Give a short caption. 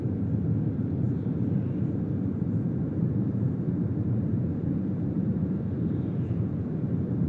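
Steady low drone of road and engine noise inside a moving car's cabin.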